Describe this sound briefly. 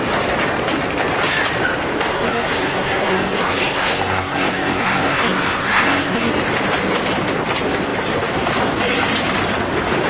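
Freight train of boxcars rolling past close by: a steady rumble and rattle of steel wheels on rail, with clicks over the joints and brief wheel squeals. The track is in poor condition, rough enough to make the cars lean.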